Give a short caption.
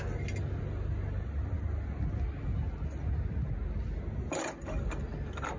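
A cloth rubbing and wiping over a semi-trailer's metal running gear, with light metallic clinks, over a steady low rumble.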